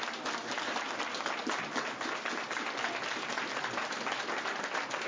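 Audience applauding in a hall, many people clapping steadily together.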